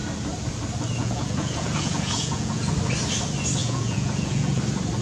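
Chickens clucking, a steady low murmur of clucks, with scattered faint higher calls and one sharp click about five seconds in.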